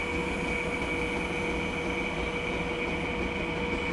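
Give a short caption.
A steady mechanical hum with several constant whining tones, with faint scratching now and then from a graphite pencil drawing on sketchbook paper.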